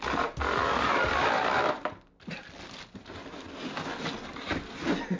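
Cardboard packaging sliding and scraping as a cardboard insert is pulled out of a box: a loud rasp lasting about a second and a half, followed by lighter rustling and small knocks of cardboard and plastic wrap.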